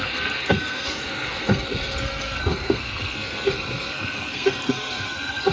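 Belt-driven wooden barrel butter churn turning on its iron stand, with a steady running sound from the line-shaft drive and a short knock about once a second as it turns.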